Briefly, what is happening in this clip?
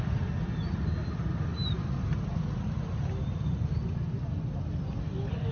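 Street traffic: a steady low rumble of motorcycle, scooter and car engines moving slowly past, with indistinct voices mixed in.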